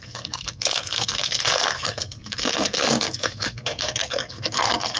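Trading card packs and cards being handled: foil wrappers crinkling and tearing and cards flicking and sliding against each other, heard as a quick, irregular run of crackles and clicks.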